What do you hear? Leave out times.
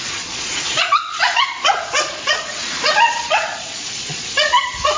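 Shih Tzu yelping and whining while being bathed, in several runs of short, high cries.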